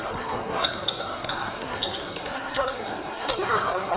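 Basketball bouncing on a hardwood gym floor, a few sharp bounces, over steady crowd chatter in the gym, with a brief high squeak about a second in.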